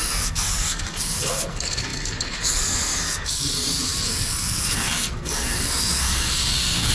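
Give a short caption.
Aerosol spray paint can hissing as it paints, in long sprays broken by several short pauses where the nozzle is let go.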